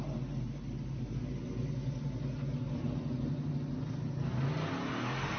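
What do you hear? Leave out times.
Car engine revving in a steady low drone as the car pulls away.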